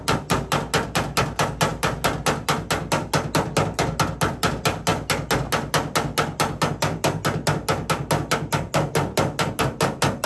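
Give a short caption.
Body hammer beating out a dent in a car door's sheet metal.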